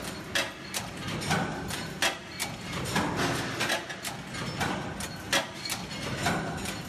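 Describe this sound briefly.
Four-station bolt former running.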